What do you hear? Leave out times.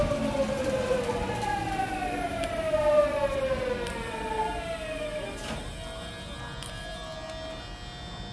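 Tokyu 9000 series electric train braking into a station: its GTO-VVVF inverter gives a whine made of several tones that falls steadily in pitch as the train slows, dying away as it halts.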